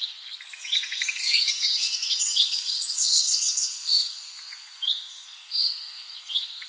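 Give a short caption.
Birds chirping.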